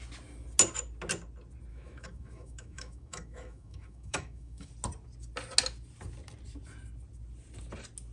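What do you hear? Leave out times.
Scattered clicks and knocks of metal parts being handled as a twist drill bit is fitted into the wood lathe's tailstock drill chuck, over a faint low hum.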